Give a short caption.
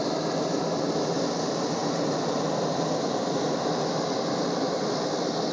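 Pilatus PC-12's single Pratt & Whitney PT6A turboprop engine and propeller running at taxi power as the aircraft taxis, a steady noise that grows louder as it comes nearer.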